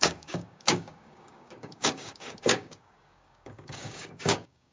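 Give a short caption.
Cordless impact driver snugging up the 8 mm screws of a plastic wheel well liner on its lowest torque setting.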